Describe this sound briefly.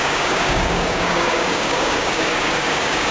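Indoor swimming pool hall noise: a steady rush of water with faint voices in the background.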